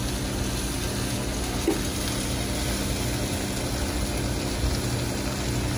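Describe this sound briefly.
Lemon-butter caper sauce sizzling and bubbling faintly and steadily in a cast iron skillet.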